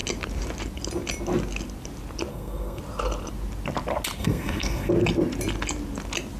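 Close mouth sounds of a person chewing a soft jam-filled bun, with many small wet smacking clicks. A sip from a mug comes about two and a half to three and a half seconds in.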